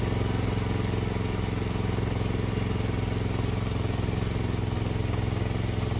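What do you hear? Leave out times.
Engine of a tracked walk-behind snowblower running steadily while it clears deep snow, an even hum at one constant pitch.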